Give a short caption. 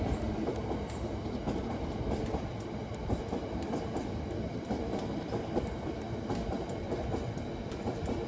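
Freightliner Class 66 diesel locomotive.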